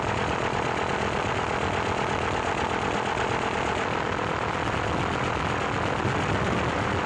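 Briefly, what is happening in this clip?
Helicopter in flight: steady engine and rotor noise. Its tone changes abruptly several times.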